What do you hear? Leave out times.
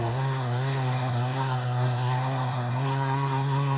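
Two-stroke chainsaw running at high speed under load in a chainsaw mill, ripping a log lengthwise into a slab. Its engine pitch wavers up and down as the cut loads it.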